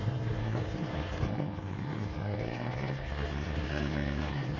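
Loud motocross dirt bike engines racing on the track, revving up and down in pitch as the riders work the throttle over the jumps.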